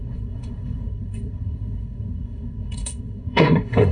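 Small metal clicks and clinks of a glow plug in a glow plug wrench being set down into a Traxxas 2.5 nitro engine head. Faint ticks come first, then a sharper click about three seconds in, and a louder clack just after.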